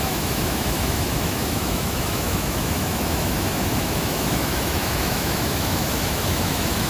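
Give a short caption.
Whitewater river rapids and waterfall.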